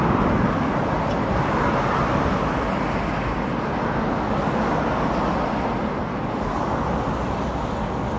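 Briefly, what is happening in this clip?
City traffic noise: cars passing one after another.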